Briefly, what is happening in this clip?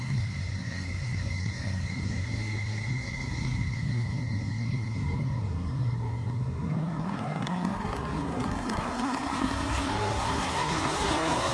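Ford Mustang GT's 5.0 Coyote V8, with long-tube headers and a Borla Pro XS exhaust, running on a hub dyno. It idles.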